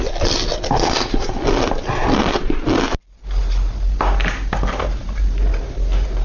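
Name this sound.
ice chewing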